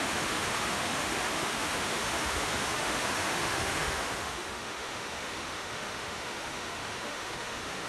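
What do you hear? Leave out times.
Bousra Waterfall's cascade: a steady rush of water pouring over the falls and rocks.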